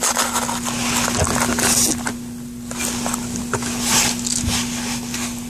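Light handling sounds: rustling and a few soft knocks as a small wrapped cardboard chocolate box is set down on a table, over a faint steady hum.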